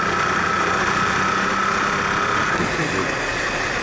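Francis turbine test rig running with water flowing through it: a steady machine hum with a high, even whine. The whine cuts off about two and a half seconds in, while the load torque on the turbine is being turned up.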